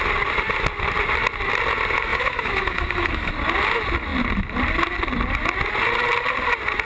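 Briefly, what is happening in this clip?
Carcross buggy's motorcycle-type engine running at high revs, heard from on board the car. The revs fall away and climb back several times as the buggy goes through corners.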